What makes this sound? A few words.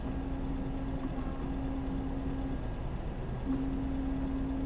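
medical scanner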